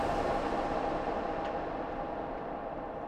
Alkmaar, Nederland - Wind en Bells
Alkmaar (shotgun and ambisonics)
Alkmaar, The Netherlands, 25 April 2014